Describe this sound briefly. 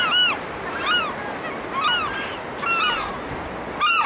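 Birds calling over and over: short arched honking calls, often two or three in quick succession.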